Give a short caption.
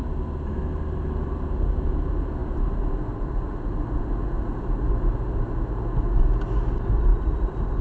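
Car engine and tyre road noise heard from inside the cabin as the car pulls away from the intersection and drives on, growing gradually louder as it gathers speed.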